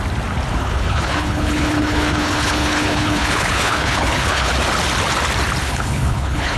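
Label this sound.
waves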